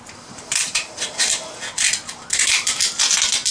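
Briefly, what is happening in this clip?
Atlantic red crab claw and leg shell cracking and snapping as pieces are broken and picked off by hand.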